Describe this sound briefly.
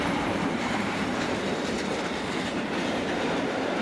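Freight train of sliding-wall and tank wagons rolling past close by behind a Class 189 electric locomotive: a steady loud rumble of wheels on rail with clickety-clack over the rail joints.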